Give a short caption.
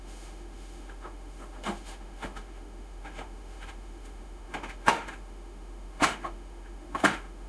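Handling noise.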